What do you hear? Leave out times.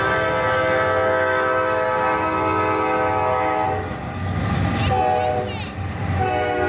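CSX diesel freight locomotive's air horn sounding a chord of several notes.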